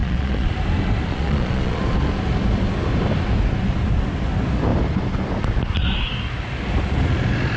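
Wind buffeting the microphone of a moving motor scooter, with engine and road noise underneath. A couple of sharp clicks and a short high-pitched beep come about six seconds in.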